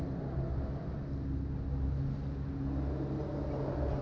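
Motorboat engine running steadily underway: a low, even hum over a rush of water and wind.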